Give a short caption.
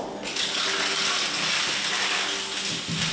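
Paper sticky notes rustling and being crumpled by hand against a tiled floor, a dense, continuous crackle.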